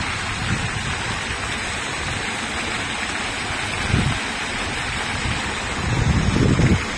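Steady hiss of falling, splashing water from a working outdoor fountain, with two brief low rumbles about three and a half and six and a half seconds in.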